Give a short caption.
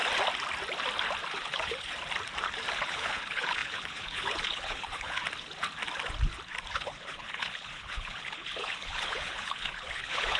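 Small waves lapping on a gravel shoreline, a steady watery wash with scattered faint clicks.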